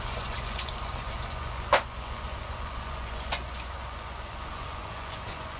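A steel ladle knocks sharply against a large aluminium cooking pot about two seconds in, with a short metallic ring, and a fainter knock follows about a second and a half later, over a steady low hum.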